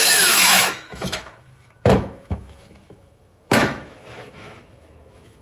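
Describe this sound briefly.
Cordless DeWalt circular saw cutting along a straight-edge guide, trimming a cabinet door's edge flush.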